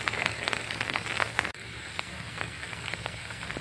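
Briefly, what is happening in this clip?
Heavy rain falling on the leaves of climbing roses.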